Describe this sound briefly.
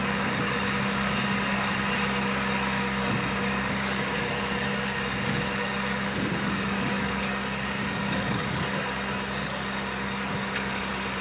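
Farm tractor's diesel engine running steadily under load as it pulls a harrow through tilled soil. The drone slowly fades as the tractor moves away.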